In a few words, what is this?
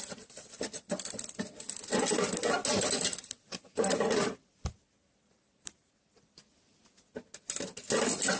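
cardboard door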